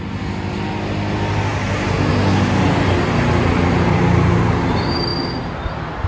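A vehicle passing by: its engine hum and road noise swell over a few seconds, are loudest about three and a half seconds in, then fade away.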